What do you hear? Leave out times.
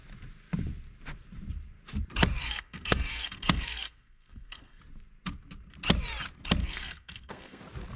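A string of knocks and thuds as OSB subfloor panels are dropped and tapped into place.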